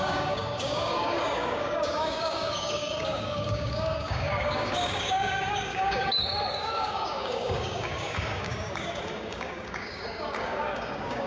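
Basketball game sound in a large gym: the ball bouncing on the hardwood court amid voices calling out, with a brief high squeak about six and a half seconds in.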